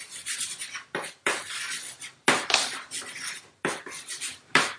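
Marker pen writing on a board: an irregular run of short scratchy strokes, some quick and some drawn out for about half a second.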